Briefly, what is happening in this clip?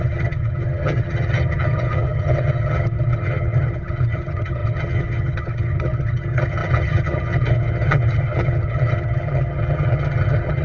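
Peugeot 207 rally car driven hard on a dirt road, heard from inside the cabin: the engine runs steadily under load, its pitch rising and falling gently, over a constant low rumble of tyres and chassis on the gravel.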